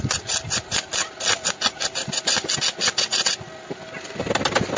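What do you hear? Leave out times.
Stick (arc) welder crackling as a steel patch plate is welded onto a rusted-through car chassis rail, in long runs with a short break near the three-quarter mark.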